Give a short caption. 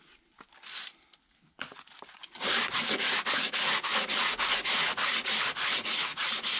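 Sanding on a car fender, rubbed quickly back and forth by hand.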